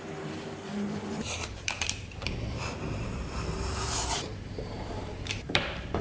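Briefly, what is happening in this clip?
A utility knife blade cutting and scraping through leather, in several short takes with abrupt changes between them.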